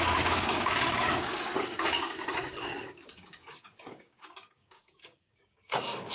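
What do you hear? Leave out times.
Swaraj 744 FE tractor's three-cylinder diesel engine running as the tractor drives through mud, a steady low drone that swells and eases with the revs.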